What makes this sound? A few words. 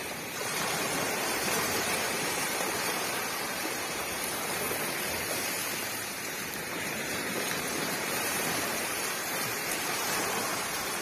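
ocean waves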